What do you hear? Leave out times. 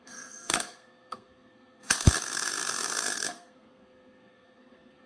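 MIG welder arc crackling in three bursts of tack welding.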